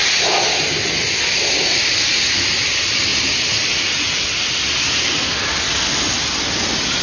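A steady, even hiss, strongest in the high range, with no distinct sounds standing out.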